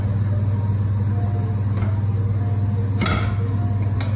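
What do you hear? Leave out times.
Wooden spoon and spatula knocking against a steel pot and a frying pan while stirring.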